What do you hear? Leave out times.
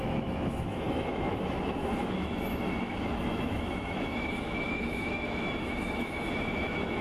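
London Underground S Stock train running at speed through a tunnel, heard from inside the carriage: a loud, steady rumble of wheels on track.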